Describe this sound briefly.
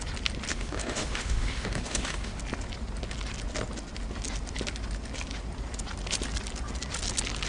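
Wicker bicycle basket and its wire cover creaking and rattling as the bike rides along: a steady run of small clicks and crackles over a low rumble.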